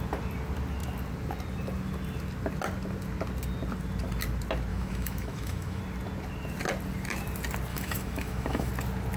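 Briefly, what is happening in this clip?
German Shepherd licking and chewing raw meat and bone, with scattered sharp crunches.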